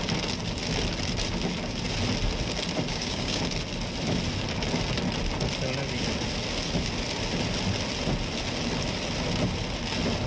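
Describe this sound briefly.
Heavy rain falling on a car's roof and windshield, heard from inside the cabin: a dense, steady patter with a low rumble underneath.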